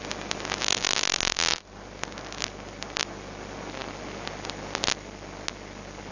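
A faint steady hiss with a burst of crackling clicks about half a second in, then a few single sharp clicks. No race car engines are heard.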